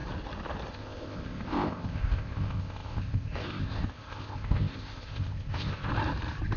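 Mountain bike rolling fast over a rough dirt and leaf-covered trail: a steady low rumble of tyres and wind on the mic, with irregular knocks and rattles as the bike goes over bumps, strongest about a second in and near the end.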